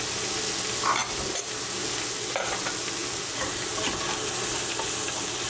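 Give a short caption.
Diced carrots and green onion frying in oil in a nonstick wok, stirred and scraped with a wooden spatula.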